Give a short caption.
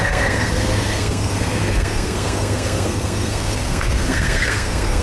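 Low, uneven rumble of wind on the microphone.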